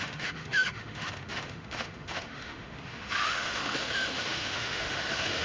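Battery-powered toy RC stunt car (Virhuck Stunt X): scattered clicks and knocks as it comes down the concrete ramp. About three seconds in, a steady whirring of its electric motor, gears and tyres starts as it drives off fast over asphalt.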